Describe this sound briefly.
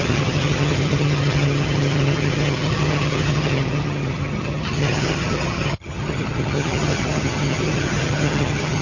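Ashok Leyland BS-6 diesel bus running along the road: steady engine drone and road noise.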